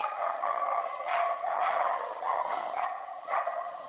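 A dog whining in several drawn-out cries, one after another.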